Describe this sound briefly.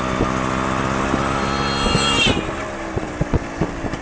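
Yamaha RX100's two-stroke single-cylinder engine running steadily under way, heard close to its chrome silencer.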